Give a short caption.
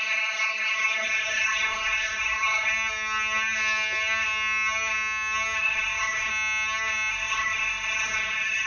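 1980s Simplex 2903 fire alarm horn sounding continuously: one steady, buzzing tone with no pauses, loud.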